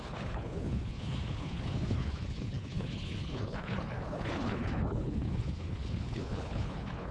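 Wind buffeting an action camera's microphone during a fast ski descent, with the skis' edges scraping over groomed snow. The scraping hiss swells and fades with each carved turn.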